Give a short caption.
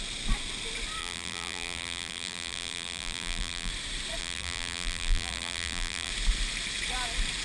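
Steady, fairly quiet hiss of water spraying down from an overhead sprinkler, with faint distant voices.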